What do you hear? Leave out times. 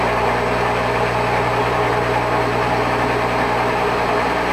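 Engine lathe running steadily while a boring bar cuts inside the bore of the spinning workpiece: a constant machine hum with several steady tones.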